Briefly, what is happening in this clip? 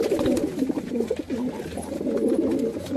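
Several Madrasi fancy pigeons cooing continuously, their calls overlapping into a steady warbling chorus, with a few sharp clicks.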